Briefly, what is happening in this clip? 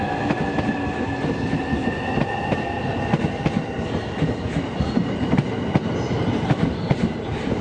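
Commuter electric train pulling out past a platform, its wheels clicking over the rail joints, with a steady whine behind the rolling noise.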